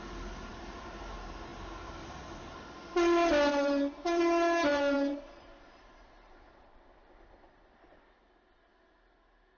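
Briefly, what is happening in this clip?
TransPennine Express Class 185 diesel multiple unit running in with a steady engine note.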